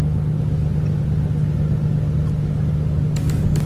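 Steady low drone of an engine running, one deep unchanging tone over a rumble. Near the end a quick run of sharp ticks starts.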